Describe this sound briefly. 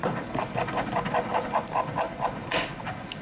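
Small handling noises of an LG G5 smartphone being worked on with a precision screwdriver.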